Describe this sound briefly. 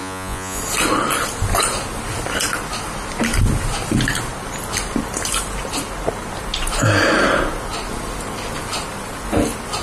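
Close-up mouth sounds of a person chewing a ham sandwich roll: soft, irregular clicks and smacks.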